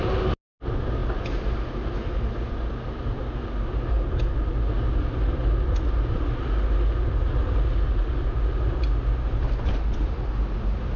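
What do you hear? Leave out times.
Steady rush of wind and road noise on the microphone of a GoPro Hero9 Black carried on a moving bicycle.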